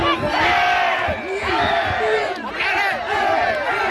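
Crowd of Muay Thai spectators shouting and yelling together, many voices overlapping, reacting to an exchange of kicks in the ring.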